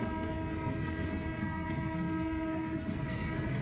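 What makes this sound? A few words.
train horn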